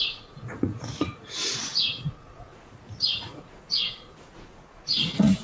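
A bird chirping faintly in the background, a string of short downward-sliding chirps repeated about once a second, with faint low knocks between them.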